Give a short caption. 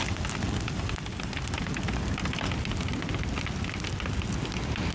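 Cardboard boxes burning in a metal burn bin, the fire crackling with sharp snaps over a steady low rush.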